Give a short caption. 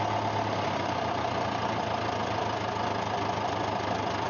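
David Brown 990 Selectamatic's four-cylinder diesel engine running steadily just after starting.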